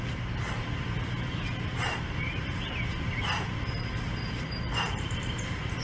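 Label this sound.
breathing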